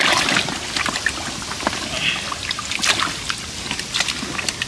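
Hands sloshing and splashing in shallow muddy ditch water while groping in a mud hole for fish, with many small wet clicks and trickles, loudest around the start.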